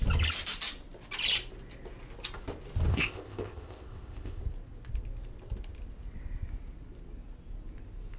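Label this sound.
budgerigar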